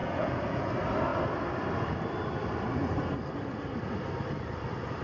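A steady engine drone over a haze of water and wind noise.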